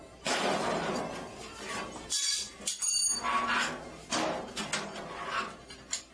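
Sheet-metal truck bed clanking and rattling as it is shoved and handled on a shop engine hoist: a run of metal clatters and scrapes, with a sharp clang and a brief high ringing about two and a half seconds in.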